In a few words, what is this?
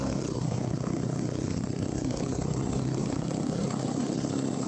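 engine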